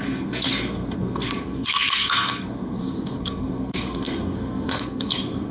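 Snow crab leg shells being cracked and snapped apart by hand, a series of sharp cracks with the loudest cluster about two seconds in, over a steady low background hum.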